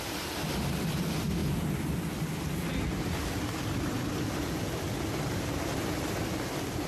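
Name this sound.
storm wind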